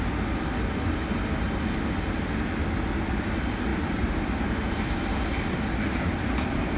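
Steady rumble and hum of a Kinkisharyo P3010 light rail vehicle, heard from inside its cab, with a faint click about one and a half seconds in and another near the end.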